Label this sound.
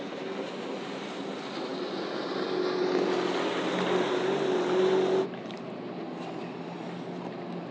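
motorboat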